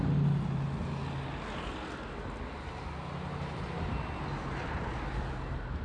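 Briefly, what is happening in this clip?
Street traffic.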